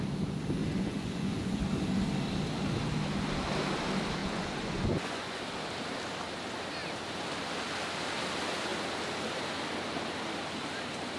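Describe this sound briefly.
Motorboat engines running with a steady hum over wind and surf.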